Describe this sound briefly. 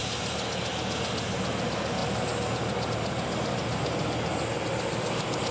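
Embraer E190 airliner taxiing past, its two GE CF34 turbofan engines running steadily at low taxi power with a whine over a broad rush.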